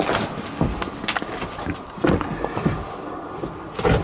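Irregular footsteps and scuffs on rocky ground, with a few sharper knocks, the loudest about two seconds in and again near the end.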